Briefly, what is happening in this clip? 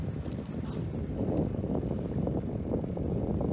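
A boat's motor runs with a low, steady hum.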